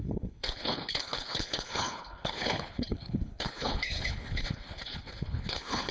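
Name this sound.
pistol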